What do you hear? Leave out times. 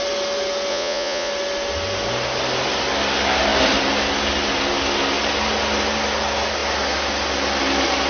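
Neato D7 robot vacuum running, a steady machine hum from its suction motor and brush.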